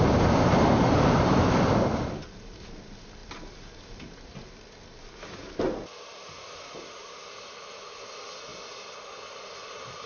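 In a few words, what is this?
sawmill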